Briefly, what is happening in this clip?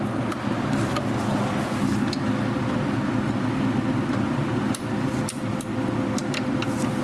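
A steady mechanical hum with a constant rushing noise, and a few faint clicks and knocks from hands working a tight rubber fuel line on a small-engine carburetor.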